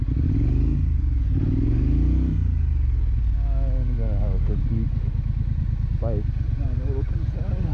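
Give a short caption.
2019 Triumph Scrambler's parallel-twin engine running as the motorcycle is ridden over a rough dirt trail.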